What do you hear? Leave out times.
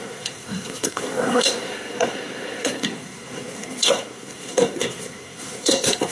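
Glass storage jars being handled, with sharp clinks and knocks of glass and lids.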